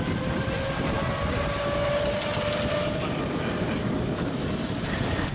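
Miniature ride-on passenger train passing close by, its wheels rumbling and clicking along the track, with a faint steady whine for a few seconds.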